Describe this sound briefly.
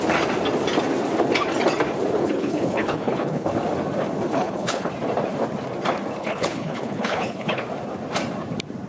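Motor Rail Simplex narrow-gauge locomotive running past hauling a short train of wagons: steady engine noise with irregular clicks and clacks from the wagons on the track, easing a little as the train moves away.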